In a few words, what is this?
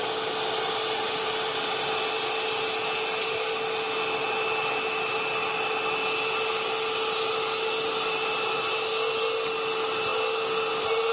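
vacuum cleaner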